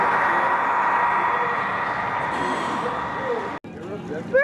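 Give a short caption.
Model train sound system sounding a diesel horn.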